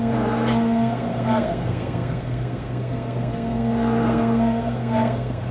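Engine running, its note rising and falling in the same pattern about every three and a half seconds.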